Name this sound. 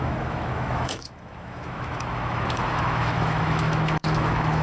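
car engine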